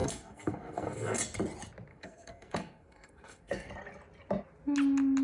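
Breast milk being emptied from a pump into a glass mason jar: plastic pump parts clicking and knocking against the jar, with a short pour of liquid about half a second in. Near the end, a short hummed voice.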